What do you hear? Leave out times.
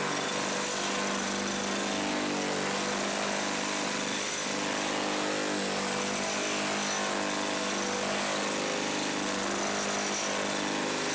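Pneumatic air hammer running continuously against the steel rear quarter panel of a 1968 Mustang fastback, with a slapping spoon held on the outside, giving a loud, steady buzzing rattle as it smooths out dents and dimples.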